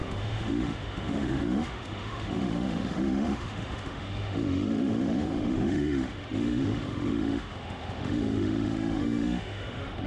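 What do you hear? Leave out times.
Dirt bike engine being ridden off-road.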